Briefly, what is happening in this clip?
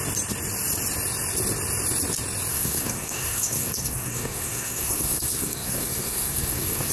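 LPG gas torch flame giving a steady high hiss with frequent sharp crackles as an aluminum filler rod is melted into the weld bead.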